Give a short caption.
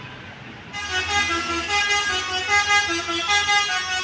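Tour bus diesel engine running as the bus pulls away.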